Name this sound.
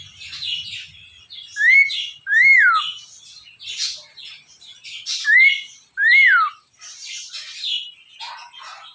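pet birds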